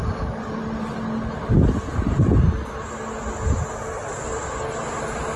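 A coupled Kintetsu limited express electric train (30000 series Vista Car and 22600 series Ace) starting to pull away from the platform: a steady electrical hum with a cluster of low thumps about one and a half seconds in, then a faint high whine comes in as it starts to move.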